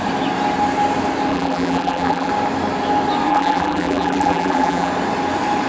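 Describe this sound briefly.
Steady mechanical drone of a 115,000-tonne crude oil tanker under way close by, with a constant hum running through it.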